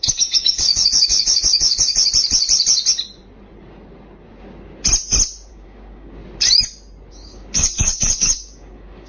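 Sunbird (sogon) singing: a high, fast trill of about eight notes a second lasting roughly three seconds, then a few short sharp calls and a brief chattering burst near the end.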